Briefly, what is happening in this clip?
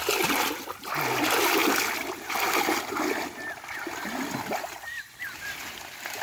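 Muddy water splashing and sloshing as a person wades and gropes with his hands through shallow water and water hyacinth, in irregular surges.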